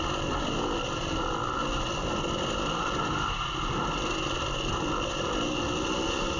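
Dirt bike engine running on an off-road trail, the revs rising and falling as the rider works the throttle over rough ground.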